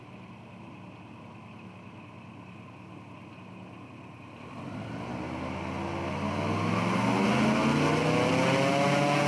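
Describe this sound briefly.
Airboat engine and propeller idling.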